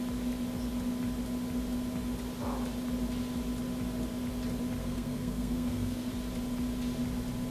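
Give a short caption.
Steady electrical hum with a low rumble and faint hiss.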